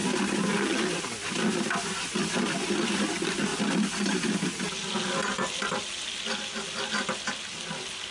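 Tomatoes, shallots and garlic frying in oil in a large metal pan, sizzling while a metal spatula stirs and scrapes against the pan, with a few sharp clicks. The stirring stops about five and a half seconds in, leaving a quieter, even sizzle.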